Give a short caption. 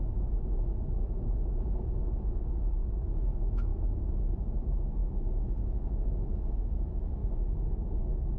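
Car driving along a gravel road, heard from inside the cabin: a steady low rumble of tyres on the gravel and the engine, with a few faint ticks.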